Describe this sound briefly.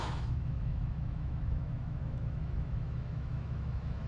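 Wind rushing over a helmet-mounted action camera and skis scraping on soft snow during a downhill run, in loud surges.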